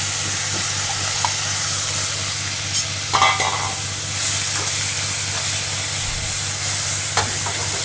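Coarsely ground onion sizzling in hot oil in an aluminium kadai as it is stirred with a metal spatula, with a few sharp clinks of metal on metal, a cluster of them about three seconds in.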